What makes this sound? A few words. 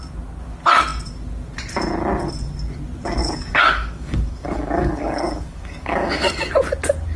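dog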